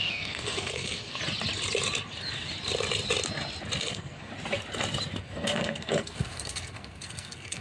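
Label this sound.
banana leaves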